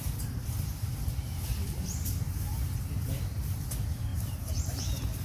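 Outdoor ambience: a steady low rumble with a few short, high-pitched animal chirps, about one and a half seconds in and again near the end.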